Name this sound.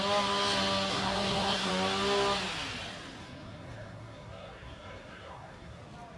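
engine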